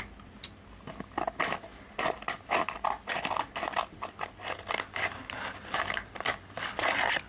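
Scissors cutting open a bag of snow powder: a long, irregular run of sharp snips and clicks with brief rustles of the bag.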